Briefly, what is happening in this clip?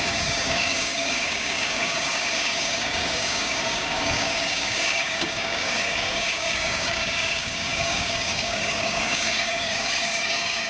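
Steam locomotive 60163 Tornado, an LNER Peppercorn A1 Pacific, venting steam with a loud, steady hiss.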